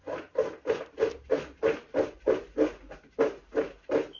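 Raw potato chunks being tossed in a plastic mixing bowl to coat them with dry seasoning: a rhythmic shaking, about three strokes a second.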